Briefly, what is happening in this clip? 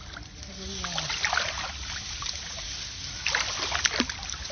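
Water sloshing and splashing around legs wading through a flooded rice paddy.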